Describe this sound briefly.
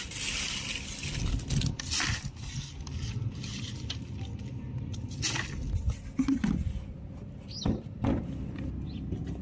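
Dry red chillies and newspaper rustling and crackling as they are gathered by hand and dropped into a plastic container, in irregular bursts with some scraping. A few sharp knocks.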